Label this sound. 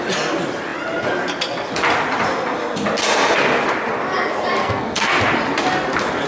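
table football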